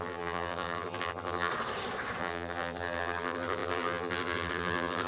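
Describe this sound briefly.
Steam train hauled by the A1 Pacific 60163 Tornado running past with its rake of coaches: the locomotive working and the carriage wheels clicking over the rail joints.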